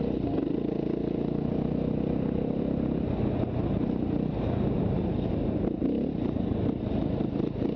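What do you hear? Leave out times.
Dirt bike engine heard from the rider's helmet camera while riding single track, its pitch rising and falling as the throttle is opened and closed, with occasional clatter from the trail.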